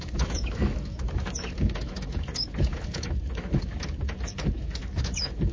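Rain hitting a car's windshield and roof, heard inside the cabin as a dense, irregular stream of taps, with the windshield wipers sweeping across the wet glass.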